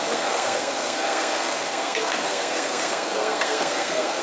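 Shrimp and greens stir-frying in a hot wok over a gas burner: steady sizzling, with a few light clicks of the metal ladle against the wok about two and three and a half seconds in.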